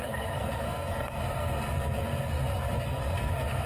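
Steady rumble of wind buffeting the microphone of a camera on a moving bicycle, with the road noise of the ride. A single sharp click comes about a second in.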